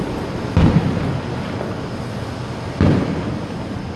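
Aerial fireworks shells bursting: two loud booms about two seconds apart, one about a second in and one about three seconds in, each trailing off in a rolling echo.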